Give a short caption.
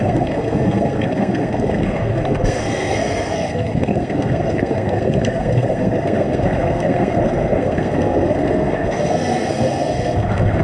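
A scuba diver breathing through a regulator underwater.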